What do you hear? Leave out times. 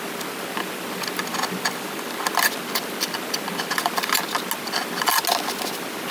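Scattered faint clicks and taps of a steel ruler and pen handled on paper on a tabletop as lines are measured and drawn.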